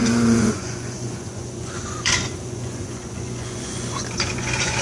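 A brief hummed voice sound at the start, then quiet room tone with a short hiss about two seconds in.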